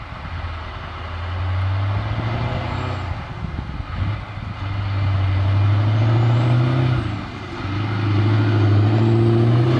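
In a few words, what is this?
truck engine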